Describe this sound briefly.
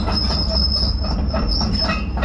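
Skid steer working a Harley rake (power rake) attachment: a steady engine rumble under a high-pitched whine with rattling.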